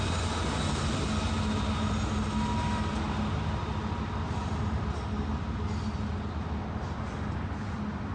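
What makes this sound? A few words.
freight train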